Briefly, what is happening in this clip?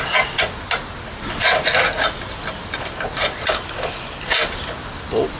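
Irregular sharp metallic clicks and clinks of small mounting hardware and light-bracket parts being handled.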